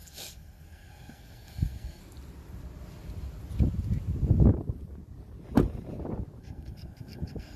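Rustling, handling noise and dull thumps as a person climbs out of an SUV's back seat and walks to the rear of the vehicle, with a single sharp knock a little past five seconds in.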